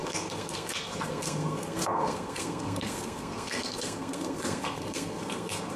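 Hand mixing and gathering moist pizza dough in a bowl: irregular wet squelches and slaps with scattered clicks, and one sharper knock against the bowl about two seconds in that rings briefly.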